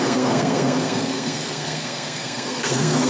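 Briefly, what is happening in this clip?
Milnor continuous batch washer (tunnel washer) and the industrial laundry machinery around it running: a loud, steady mechanical din.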